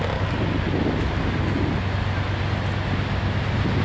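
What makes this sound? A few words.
diesel locomotive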